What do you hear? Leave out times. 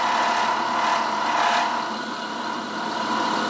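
Vertical milling machine running.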